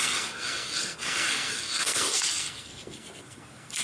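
A young man's heavy breathing, several hard noisy breaths and sniffs through the nose, then a single sharp click about four seconds in.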